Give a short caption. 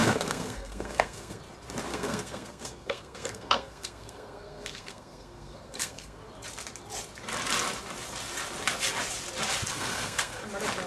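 Blue plastic tarpaulin rustling and crinkling in irregular bursts as it is pulled open and spread out by hand.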